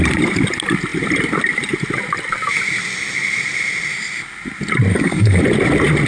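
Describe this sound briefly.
Underwater sound of scuba breathing through a regulator.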